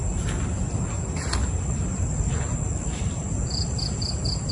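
Crickets chirping in the undergrowth at night, with a quick run of about six even high chirps near the end over a steady low background noise. A few faint soft knocks or steps are also heard.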